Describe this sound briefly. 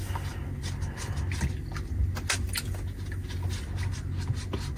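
Low steady hum in a MAN TGX truck cab.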